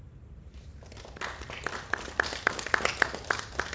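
Hands clapping in applause, starting about one and a half seconds in: steady claps about four a second with fainter clapping among them, over a low steady hum.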